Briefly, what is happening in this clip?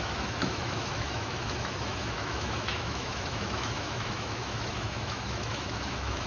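Heavy rain pouring down steadily on a paved driveway.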